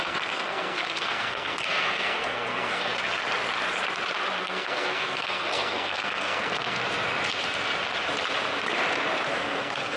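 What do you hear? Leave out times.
Ice hockey warm-up on the rink: skate blades scraping and carving on the ice, with frequent sharp clacks of pucks and sticks striking the boards and each other at irregular intervals.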